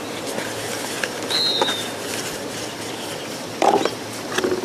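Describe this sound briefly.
Dishes being handled on a wooden table while wiped dry with a paper towel.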